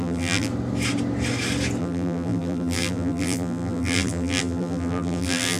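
Rockwell 6S double-edge safety razor with a Gillette Permasharp blade scraping through lathered stubble in short strokes, about two a second, over a steady low hum.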